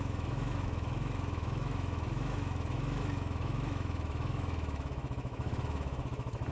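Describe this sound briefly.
Motorcycle engine running as the bike is ridden.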